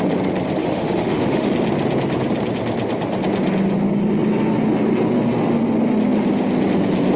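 Piston aircraft engines droning steadily, with a fast, even pulsing running through the sound. The pitch sags slightly about a third of the way in, then climbs again.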